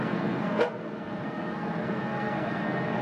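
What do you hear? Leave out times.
Forklift-mounted earth auger drilling into soil: a steady mechanical hum with several steady tones.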